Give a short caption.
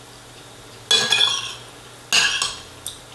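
Metal spoon scraping and clinking against a white ceramic bowl as it scoops up rice and chilli.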